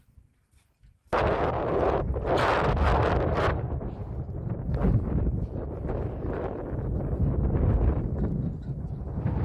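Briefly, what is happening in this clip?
Wind buffeting the microphone.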